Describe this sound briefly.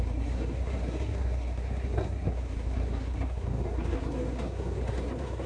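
Diesel farm tractor engine, a 5,500 cc 77-horsepower unit, running steadily under load as it pulls a disc harrow through sugarcane stubble. Scattered knocks and crunching come from the discs cutting soil and stalks.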